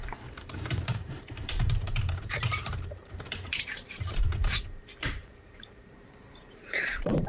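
Typing on a computer keyboard: irregular runs of key clicks, pausing briefly past the middle, with a louder knock near the end.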